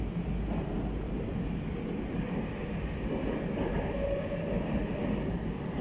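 Steady running noise heard inside a Moscow Metro 81-765/766/767 'Moskva' train car as it travels: a continuous rumble of wheels on rails and running gear, with a faint whine rising briefly about three and a half seconds in.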